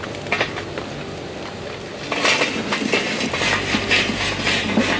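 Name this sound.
charcoal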